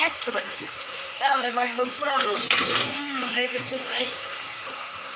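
Chicken roast in gravy sizzling as it simmers in a metal pan on the stove, a steady frying hiss. Voices talk in the background over it.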